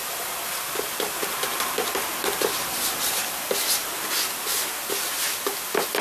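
Light scattered taps and rustles of hands dabbing and handling damp paper and paper towel, ending in a quick run of sharper taps near the end.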